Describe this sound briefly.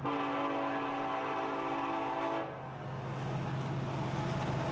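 Norfolk Southern diesel locomotive's air horn sounding the grade-crossing signal.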